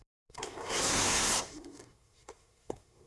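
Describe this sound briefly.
Scattered metal clicks and knocks of a crankshaft balancer being handled and slid onto the crank nose, over a steady hiss.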